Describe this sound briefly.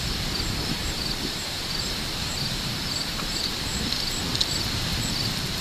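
Crickets chirping in a steady, even rhythm.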